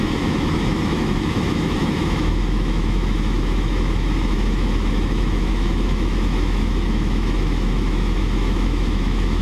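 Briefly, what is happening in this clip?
Fairchild J44 turbojet engine starting up.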